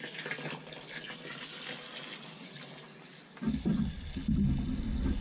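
Water sloshing as dried sugar-beet pulp and soya meal are stirred in a bucket with a scoop while the feed is put to soak. About three and a half seconds in, the camera is handled, with a sudden low rumble and several loud knocks.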